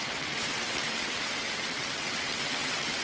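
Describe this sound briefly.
Heavy rain pouring down steadily in a thunderstorm, running off the edge of a roof overhang.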